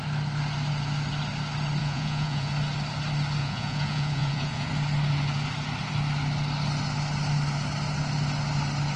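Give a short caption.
Combine harvester working in standing grain.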